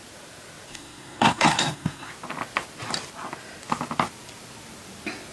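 Scissors snipping a piece of tape off a roll, a quick cluster of sharp snips about one and a half seconds in, followed by fainter scattered clicks and taps of tape and card being handled.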